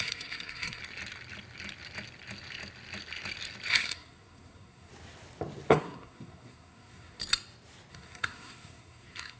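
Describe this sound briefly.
Ice being stirred with a bar spoon in a cocktail.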